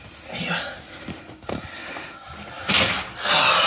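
A single sharp knock about three seconds in, followed by a short rustling scuffle, over faint handling noise.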